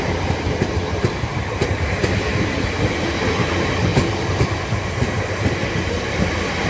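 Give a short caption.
South Western Railway Class 455 electric multiple unit moving slowly past, its wheels rumbling and clattering on the rails.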